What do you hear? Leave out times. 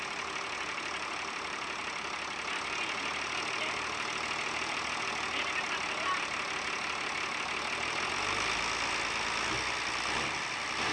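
Hino FM260TI truck's six-cylinder diesel engine running at idle, a steady clatter with a few brief rises in loudness.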